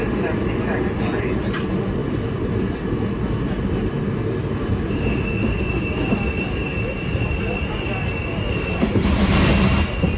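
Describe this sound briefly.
Budd R32 subway car heard from inside, running through the tunnel with a loud steady rumble of wheels on rail and scattered clicks as it slows into a station.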